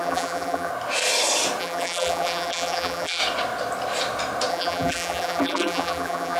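Eating with chopsticks from a rice bowl: a short hissing rush, like a sharp intake of breath at the mouth, about a second in, then several separate clicks of the chopsticks against the bowl.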